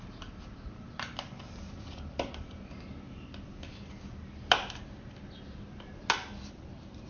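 Plastic parts of a Hyundai Eon side mirror clicking and snapping as they are pried apart by hand. The clicks are scattered and sharp, the loudest about four and a half seconds in and another about a second and a half later.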